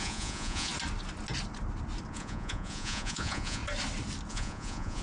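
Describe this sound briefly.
Light clicks, scrapes and rustles of an engine oil dipstick being pulled from its tube and wiped with a shop rag.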